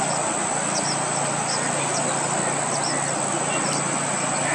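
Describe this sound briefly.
Wetland ambience: a steady high insect drone over a soft even hiss.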